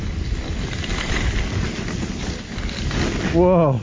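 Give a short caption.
Steady rush of wind on a chest-mounted action camera and ski-bike skis sliding over snow on a downhill run. It is broken by a few short wordless vocal whoops.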